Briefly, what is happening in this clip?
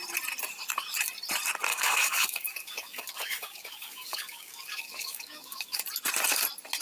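Cardboard box and crumpled kraft-paper packing being handled as the box is unpacked.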